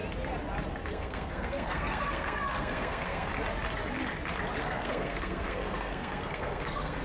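Indistinct voices of players and spectators chattering and calling out across an outdoor softball field, over a steady low background noise.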